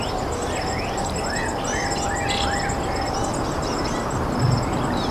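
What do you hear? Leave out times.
Forest ambience: birds calling with short, rising chirps over a steady high insect trill that pulses rapidly and never stops.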